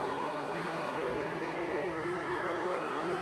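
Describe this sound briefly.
Cars accelerating hard in a street race, engines revving up through the gears: the pitch climbs, dips at each shift and climbs again.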